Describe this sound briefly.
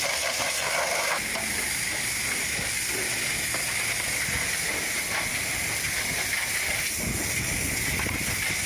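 High-pressure washer jet spraying water onto muddy truck tires and wheels: a steady, loud hiss of spray that shifts abruptly in tone a few times.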